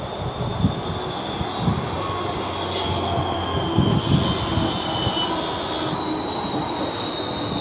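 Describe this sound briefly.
GVB metro train pulling into the platform.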